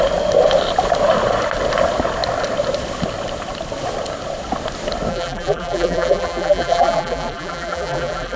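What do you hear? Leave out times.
Muffled underwater sound picked up by a camera swimming over a coral reef: a steady low rush of water, with swells in level and many scattered short clicks and crackles.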